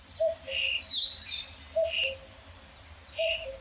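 Birds calling: a short call repeats about every second and a half, with other chirps in between, over a low steady outdoor rumble.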